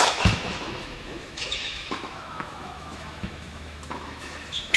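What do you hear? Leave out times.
Tennis balls struck by racquets and bouncing on a hard indoor court: a series of sharp hits and bounces, irregularly spaced, each echoing in the large hall.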